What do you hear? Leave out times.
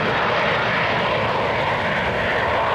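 Hawker 850XP business jet's two turbofan engines spooling up to takeoff power.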